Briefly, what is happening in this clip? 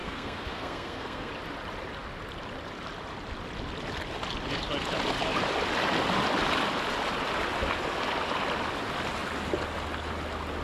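Sea surf washing in as a steady rushing wash.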